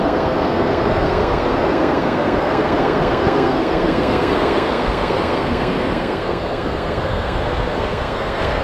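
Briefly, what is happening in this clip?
Ocean surf washing steadily onto the beach, with wind buffeting the microphone.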